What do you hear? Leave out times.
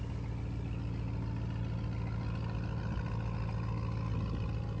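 Engine running at a steady idle, having started just before.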